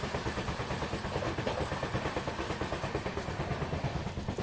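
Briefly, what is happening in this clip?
A moving passenger train heard from an open coach door: steady rumble of the wheels on the rails with a fast clatter, plus rushing noise.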